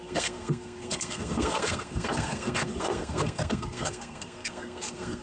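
Irregular knocks, taps and scrapes of wooden ramp boards and a sheet-metal furnace cabinet being handled and shifted by gloved hands, busiest one to two seconds in. A faint steady hum runs underneath.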